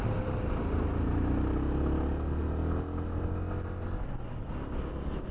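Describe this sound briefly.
Yamaha FZ25's single-cylinder engine running steadily at highway speed, under loud wind and road noise, with heavy traffic alongside.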